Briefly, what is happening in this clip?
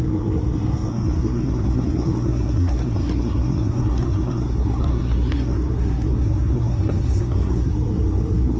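A boat engine running steadily at an even speed, with a few light clicks over it.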